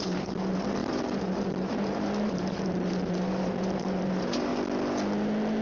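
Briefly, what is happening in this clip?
A Honda Civic's D16Z6 1.6-litre SOHC VTEC four-cylinder heard from inside the cabin, held at high revs through an autocross run, its pitch rising and falling as the driver accelerates and lifts between cones.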